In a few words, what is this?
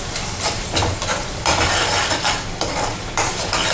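stirring spatula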